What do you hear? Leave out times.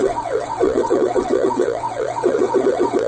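A siren sweeping up and down in pitch, switching between slower swoops and a fast warble several times, over a steady low hum.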